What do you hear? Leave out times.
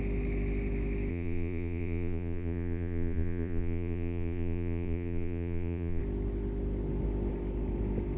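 Steady low electrical hum of aquarium equipment, a filter or pump motor running, with a few faint ticks.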